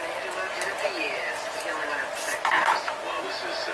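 A few sharp metal clinks, bunched together about two and a half seconds in and the loudest thing heard, from a hand arbor press and small steel parts as a ball bearing is pressed into a model engine's heated aluminium crankcase.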